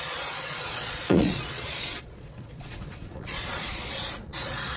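Aerosol can of spray glue hissing in bursts: a spray of about two seconds, a pause, a short spray, then spraying again near the end. A single sharp knock, the loudest moment, comes about a second in.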